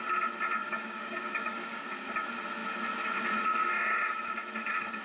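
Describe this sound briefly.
Off-road vehicle driving slowly up a sandy dirt trail, picked up by a vehicle-mounted camera. It is a steady running noise with a constant high-pitched hum over rumble, with no deep bass.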